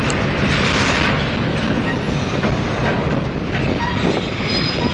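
Double-stack intermodal well cars rolling past on steel rails, a steady rumble of wheels on track.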